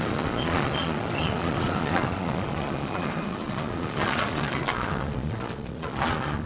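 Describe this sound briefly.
JCB tractor engine running steadily, towing a bale chaser trailer that rattles over stubble.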